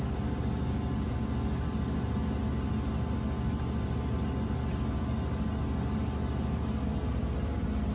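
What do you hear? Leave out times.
Link-Belt 75RT rough-terrain crane's diesel engine running steadily, heard from the operator's cab, as the hoist lowers the hook block.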